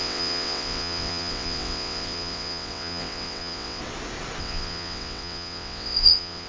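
Steady outdoor background hiss with one short, high-pitched chirp rising in pitch about six seconds in, and a few faint, scattered calls.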